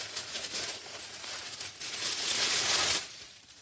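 Tissue paper rustling and crinkling as it is pulled off a wrapped paper kit. It is loudest a couple of seconds in and dies away just after three seconds.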